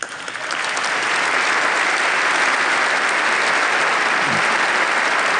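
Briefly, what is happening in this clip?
Audience applauding.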